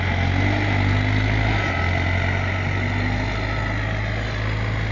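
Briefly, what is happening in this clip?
Case 851EX backhoe loader's diesel engine running under load as it pushes snow with its front bucket, its pitch stepping up and down with the throttle.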